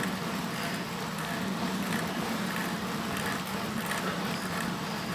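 Steady rushing noise of riding a bicycle along a paved trail: wind over the microphone and tyres rolling on asphalt.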